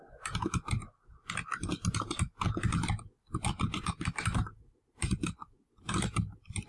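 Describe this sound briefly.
Touch typing on a computer keyboard: quick runs of keystroke clicks, a word at a time, broken by short pauses between words.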